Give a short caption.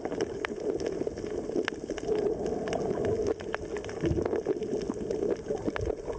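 Muffled underwater noise picked up by a submerged camera: a steady low rush and gurgle of moving water.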